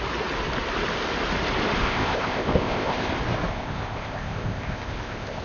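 Sea surf washing against the rocks, a steady rushing that eases off a little about three and a half seconds in, with wind on the microphone.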